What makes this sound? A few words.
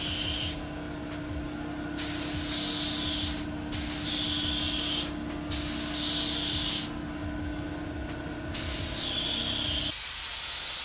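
spray gun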